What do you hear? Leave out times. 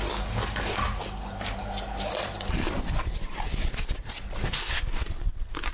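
Teeth biting into and chewing a slab of frozen ice: repeated sharp cracks and crunches.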